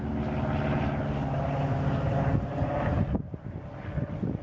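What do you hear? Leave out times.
A steady motor drone with a pitched hum, mixed with wind noise on the microphone.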